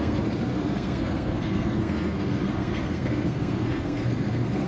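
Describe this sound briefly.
Grain dump pit conveyor running under a steel grate: a loud, steady mechanical rattle over a constant low hum. Freshly started from the pit's wall switch, it is running normally.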